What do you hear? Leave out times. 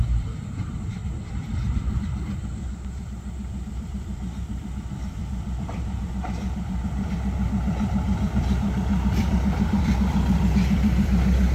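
Diesel train engine noise.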